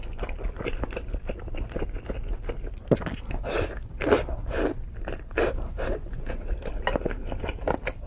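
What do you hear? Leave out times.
Close-miked eating sounds of a person chewing mouthfuls of rice and braised chicken: irregular crunches and wet chewing, with bites spread unevenly throughout.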